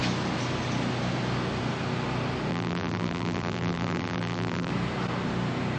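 Generator engine running steadily, giving a low, even hum with a hiss over it.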